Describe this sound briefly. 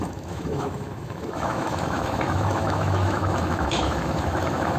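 A wooden spoon stirring chicken pieces, sliced onions and spices in a stainless steel pot: a wet stirring sound.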